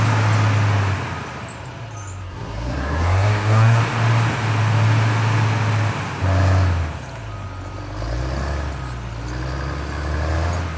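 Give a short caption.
Cat 535C grapple skidder's diesel engine revving up and dropping back again and again as the machine drives and turns.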